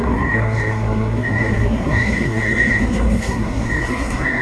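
Edinburgh tram (CAF Urbos 3) running on a curve: a steady low rumble from the wheels and running gear, with the wheels squealing on and off at one high pitch against the curved rail, loudest a little past halfway and again near the end.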